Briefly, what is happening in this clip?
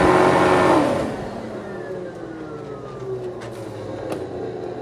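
Hoover Celebrity QS canister vacuum cleaner running steadily while vacuuming carpet.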